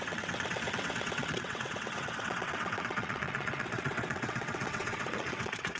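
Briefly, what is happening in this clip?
Fishing boat's engine running steadily with a fast, even pulsing beat.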